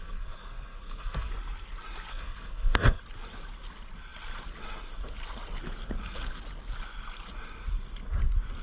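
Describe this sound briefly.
Sea water lapping and splashing around a surfboard.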